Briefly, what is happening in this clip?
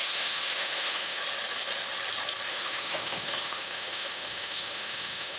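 Fresh onion and tomato paste sizzling in hot mustard oil in a kadai while being stirred with a wooden spatula.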